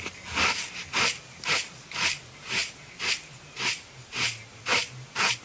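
Straw broom sweeping a carpet: even, swishing strokes, about two a second.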